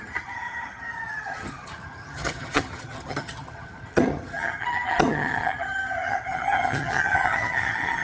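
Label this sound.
chicken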